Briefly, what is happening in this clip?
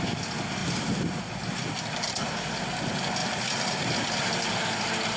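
Heavy farm vehicle engine and machinery running steadily.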